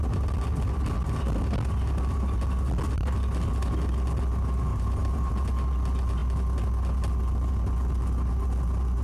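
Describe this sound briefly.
Heathrow ULTra pod, a battery-electric rubber-tyred personal rapid transit car, running along its concrete guideway, heard from inside the cabin: a steady low rumble with a faint, steady electric-motor whine.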